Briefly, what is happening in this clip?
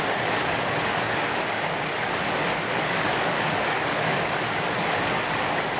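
Heavy, steady rain pouring onto the leaves of a pomegranate tree.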